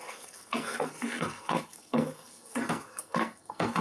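Wooden spoon stirring yogurt into thick chicken curry sauce in a large pan: a run of about a dozen quick, wet scraping and slopping strokes at an uneven pace, starting under a second in.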